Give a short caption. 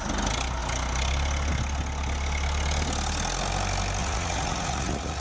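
The Perkins A4.236 four-cylinder diesel of a Massey-Ferguson 50E tractor loader runs steadily as the tractor drives and works its loader. The engine note breaks off and changes abruptly a few times.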